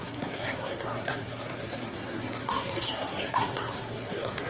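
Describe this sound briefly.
Pickleball paddles striking a plastic ball: repeated short, sharp pops through rallies, irregular in spacing, over a background of indistinct voices.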